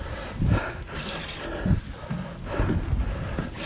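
Wind buffeting the microphone on an open boat deck in uneven gusts, over the general noise of the boat at sea.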